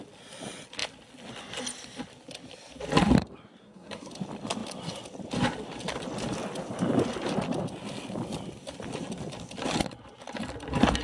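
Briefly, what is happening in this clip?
Handling noise on a handlebar-mounted camera as a stopped bicycle is moved about: irregular rustling and clicks.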